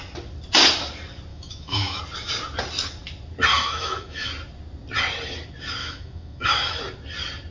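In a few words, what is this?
breathing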